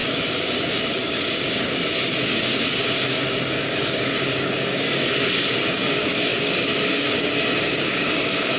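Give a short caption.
Turbine engine and rotors of a 2 m scale model Eurocopter H145 helicopter running on the ground. A high whine rises slowly in pitch over the rotor and engine noise, and the whole sound grows gradually louder.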